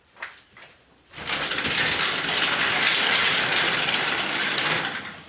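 Gusty high wind heard through an opened door: a loud, steady rushing that swells up about a second in and fades away near the end, after a few light clicks.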